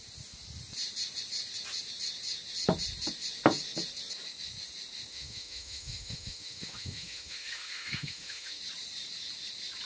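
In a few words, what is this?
cricket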